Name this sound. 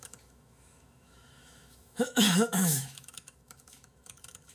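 cough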